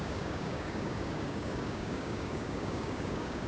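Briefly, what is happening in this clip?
Steady rush of a fast-flowing river over rocks.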